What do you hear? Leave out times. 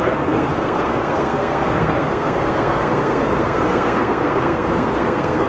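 Biscuit production line running: a steady mechanical drone from the conveyor and oven machinery, even in level throughout.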